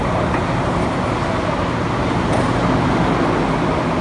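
Steady hum and rumble of a Shenzhen Metro Line 1 train standing at an underground platform with its doors open.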